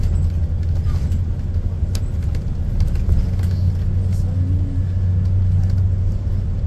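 School bus driving along, heard from the driver's seat: a steady low rumble of engine and road, with a few sharp ticks and rattles from the cabin.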